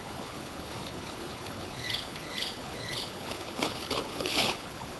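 A bird chirps three times, about half a second apart, from about two seconds in. Near the end come short rustling bursts as the tissue-paper balloon is handled.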